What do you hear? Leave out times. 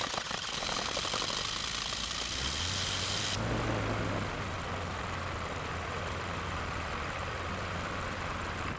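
Chevy Aveo's four-cylinder engine, its crankcase filled with water instead of oil, cranked by the starter.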